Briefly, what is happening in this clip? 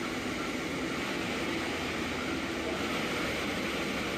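Istobal M12+ rollover car wash in its shampoo wash: rotating brushes working over the car with water spraying.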